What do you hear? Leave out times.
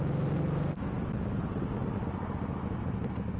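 1996 Honda Shadow 1100's V-twin engine pulling away and accelerating under the rider, its pitch climbing through each gear and dropping at the shifts. The sound jumps abruptly a few times between stretches of riding.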